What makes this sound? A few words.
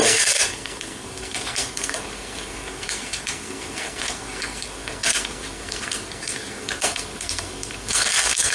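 plastic bag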